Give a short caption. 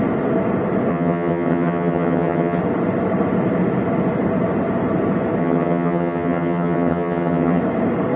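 Cabin noise of a jet airliner in cruise: the turbofan engines and the airflow over the fuselage make a steady, even rush with a few constant hum tones on top.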